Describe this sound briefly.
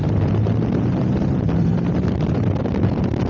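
Wind buffeting the microphone over the steady drone of a KTM 1290 Super Adventure's V-twin engine at cruising speed.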